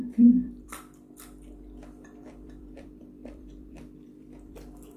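Biting into and chewing a raw yardlong bean close to the microphone: a few crisp crunches, then irregular soft chewing clicks.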